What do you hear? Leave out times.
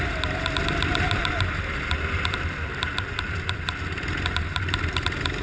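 Racing kart's engine heard from onboard, its revs rising and falling repeatedly, with frequent sharp clicks and rattles throughout.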